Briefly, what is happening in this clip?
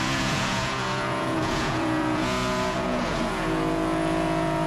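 Whipple-supercharged 5.0L V8 of a 2024 Mustang GT running hard on a chassis dyno in 7th gear at about 160 mph, with a high supercharger whine rising slowly.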